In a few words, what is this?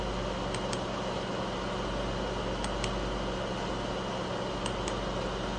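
computer clicks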